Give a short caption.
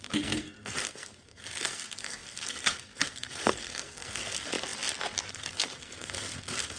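Plastic bubble wrap crinkling and crackling as it is handled and cut open with scissors, with many small sharp crackles.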